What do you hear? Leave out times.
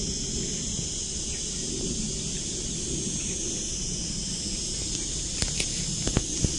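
Steady high-pitched insect chorus over a low rumble.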